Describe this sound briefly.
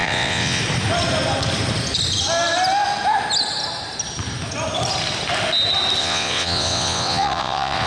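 Indoor basketball game on a hardwood court: the ball bouncing, sneakers squeaking, and players calling out to each other, with scattered sharp knocks throughout.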